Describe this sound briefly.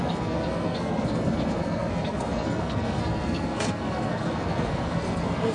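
Steady engine drone and tyre noise heard inside a tour coach cruising at motorway speed.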